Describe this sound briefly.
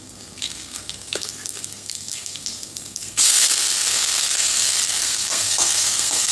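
Onions, tomatoes and dried red chillies sizzling in hot oil in a stainless-steel kadai, with a slotted metal spatula scraping and clicking against the pan as they are stirred.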